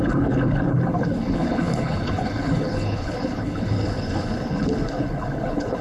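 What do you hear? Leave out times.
Underwater sound of a scuba diver's breathing.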